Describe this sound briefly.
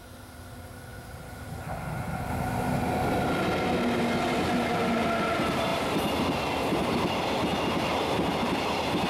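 A freight train hauled by two EF64 electric locomotives, with five Taki tank wagons, passing at close range.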